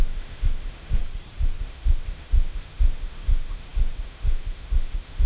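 Dull low thumps about twice a second in a steady rhythm as a fishing reel is cranked through a topwater frog retrieve.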